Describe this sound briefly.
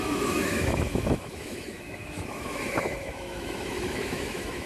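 Electric passenger train approaching and passing close by at speed.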